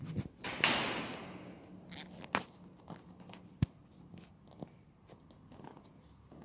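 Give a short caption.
Paper being handled on an etching press bed.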